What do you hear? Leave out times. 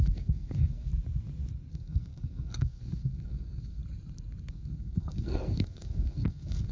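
Muffled underwater water noise heard through a submerged phone.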